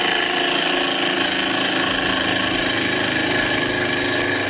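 Small Stirling engine fired by an HHO (oxyhydrogen) flame, running at full speed and driving a tiny DC motor as a generator; a loud, steady mechanical running noise.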